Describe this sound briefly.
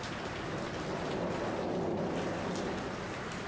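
Heavy rain pattering steadily on a roof.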